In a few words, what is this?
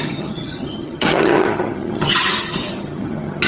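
cooking pot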